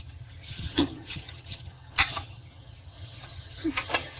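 A few sharp clinks and knocks of kitchen utensils against steel bowls and a pan, the loudest about two seconds in. Under them runs a faint sizzle of egg frying in oil in an iron karahi.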